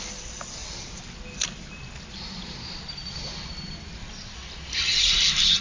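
Creek-side outdoor ambience: a steady low rumble of wind or flowing water, with a few faint thin bird calls. One sharp click comes about one and a half seconds in, and a louder hiss builds from about five seconds.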